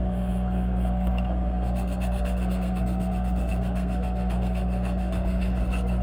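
A fingertip rubbing oil paint onto a painted metal jar lid in quick, even strokes, faint, over a steady low hum.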